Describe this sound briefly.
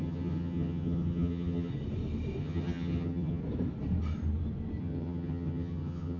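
Loaded CSX coal hopper cars rolling past, a steady low rumble of steel wheels on rail.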